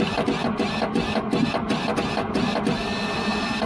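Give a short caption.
MIG welder's wire-feed motor running, a steady hum.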